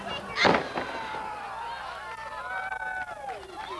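A single loud thud of a wrestler's body landing on the ring mat about half a second in. It is followed by several spectators' voices calling out.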